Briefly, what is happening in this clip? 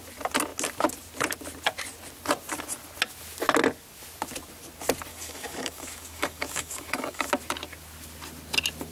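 Ratchet and 8 mm socket clicking and rattling as the bolts holding a mass airflow sensor housing are undone.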